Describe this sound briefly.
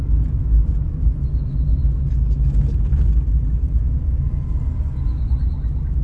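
Steady low rumble of a car driving, engine and tyre noise heard from inside the moving car.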